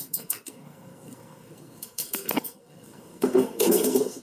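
Metal spoon and wire frying strainer clinking and scraping against a ceramic plate as fried food is scooped onto it, in short bursts of clinks at the start and around two seconds in, with a louder clatter near the end.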